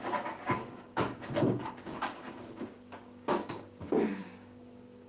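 A string of sharp knocks and rustles from a cardboard box and kitchen items being handled, the loudest about one and a half seconds in and again about four seconds in.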